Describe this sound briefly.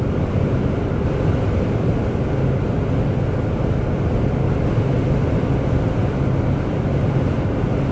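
Steady low drone of a car driving at highway speed, heard from inside the cabin: tyre, wind and engine noise blended into one even rumble.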